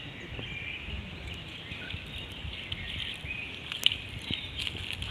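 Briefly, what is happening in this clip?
Outdoor ambience: a steady, dense chorus of high chirping from wild creatures, with scattered soft clicks and taps.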